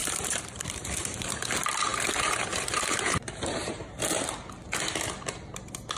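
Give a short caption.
Crinkling of a plastic snack bag being handled and tipped as chips are shaken out into a plastic platter.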